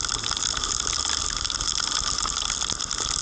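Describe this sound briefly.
A car driving on wet roads in heavy rain: steady rain noise and tyre hiss over a low engine rumble, with faint patter of drops.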